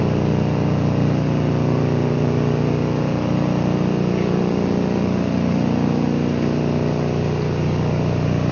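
Steady low hum with hiss: the room tone of a large hall, unchanging throughout.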